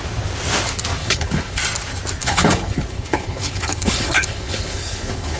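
Steak sizzling in an oiled frying pan on a wood stove, with scattered sharp pops of spattering fat over a low steady rumble.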